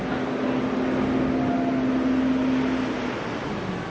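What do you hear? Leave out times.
Visitor tram train's tow-truck engine running as it pulls past, a steady low hum over even background noise.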